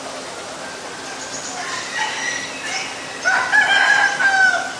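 A rooster crows once, one call of about a second and a half starting about three and a half seconds in. Softer bird calls come before it.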